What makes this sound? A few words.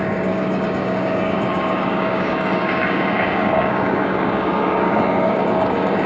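hum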